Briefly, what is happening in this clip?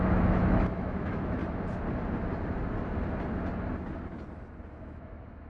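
HO scale model train rolling past on its track, a steady clatter of wheels on rail with a low motor hum.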